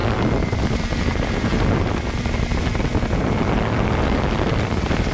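Wind buffeting the microphone: a loud, continuous, fluttering rumble.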